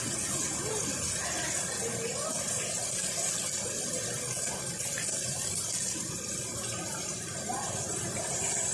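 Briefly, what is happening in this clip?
Heavy rain falling steadily on a wet street, a constant hiss.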